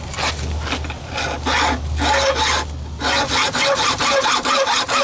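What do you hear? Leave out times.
A hacksaw cutting through the sheet-metal casing of a scooter muffler, rasping back and forth in repeated strokes.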